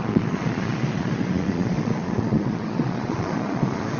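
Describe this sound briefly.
Ocean surf breaking and washing onto the beach in a steady rush, with wind blowing across the microphone.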